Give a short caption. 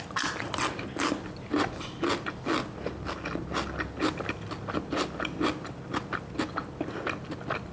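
A person eating.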